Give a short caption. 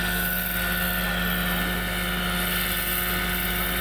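Roban Bo-105 Superscale 800 electric RC scale helicopter flying, with a steady whine from its Hacker electric motor, drivetrain and rotors.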